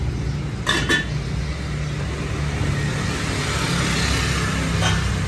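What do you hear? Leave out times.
Dishes clinking as bowls and utensils are handled.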